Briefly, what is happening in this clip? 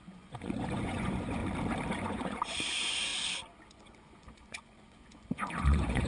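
Scuba diver breathing through an open-circuit regulator underwater.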